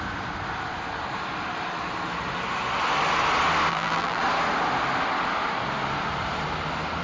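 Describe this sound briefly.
Street traffic.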